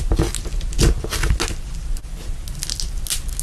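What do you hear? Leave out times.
Hands pressing, stretching and squishing thick fluffy slime.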